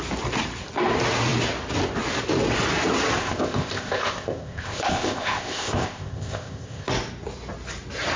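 A cardboard box being unpacked: cardboard and packing rustling and scraping as the steel stand parts are pulled out and laid on a wooden bench. There is a sharp knock about half a second in, the loudest sound, and another about six and a half seconds in.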